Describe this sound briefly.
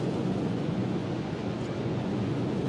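High-pressure rinse jets of a Kärcher Opti Wash 8000 gantry car wash blasting water onto the car's windshield and body, heard from inside the car.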